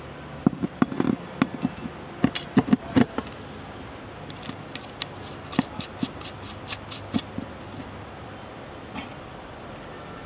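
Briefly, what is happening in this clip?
Scattered sharp clicks and light clinks.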